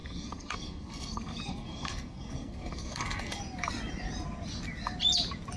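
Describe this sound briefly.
A flock of house crows feeding together: scattered harsh caws.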